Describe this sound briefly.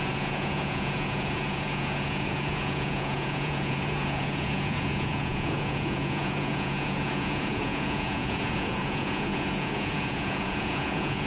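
Automatic rollover car wash running: its rotating brushes and water sprays make a steady hiss over the hum of the electric motors.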